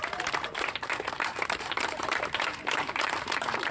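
Crowd applauding, many hands clapping fast and unevenly without a break.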